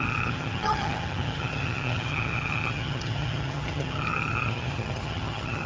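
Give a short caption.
Frogs calling outdoors.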